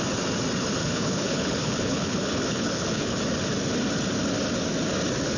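Hot air balloon propane burner firing into the envelope during inflation, a loud, steady roar lasting several seconds that cuts off suddenly near the end.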